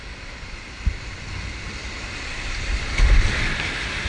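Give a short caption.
River water rushing and splashing around a whitewater kayak as it is paddled, with dull low knocks throughout.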